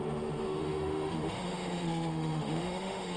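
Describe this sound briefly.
Small single-cylinder four-stroke pitbike engine at racing revs, heard from on the bike: its pitch climbs in steps through the gears and drops sharply off the throttle for each corner, several times over.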